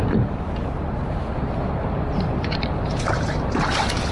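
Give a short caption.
Kayak fishing handling noise while a hooked fish is played on a spinning rod: steady wind and water noise, with a few short squeaks and knocks from the reel, rod and kayak.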